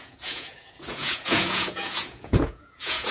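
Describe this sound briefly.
Short hand broom sweeping an earthen floor.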